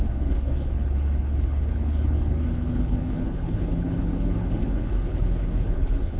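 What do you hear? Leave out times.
Steady low rumble of a moving vehicle heard from on board.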